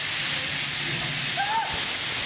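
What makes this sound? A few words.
steam locomotive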